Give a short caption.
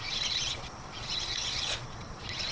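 Steady low rumble.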